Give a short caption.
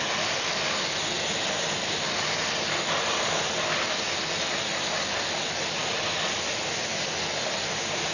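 Steady spraying hiss of spray-on chrome equipment, running without a break at an even level.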